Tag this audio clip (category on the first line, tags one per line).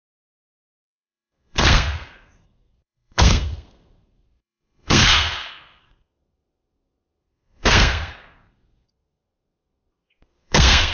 Sound effects > Human sounds and actions
anime
arm
attack
bang
battle
boom
brawl
combat
decking
explosion
fate
fight
fighter
fighting
firecracker
heavy
hit
impact
karate
kick
kicking
koyama
kung-fu
martialarts
melee
punch
punches
punching
TMNT
yasomasa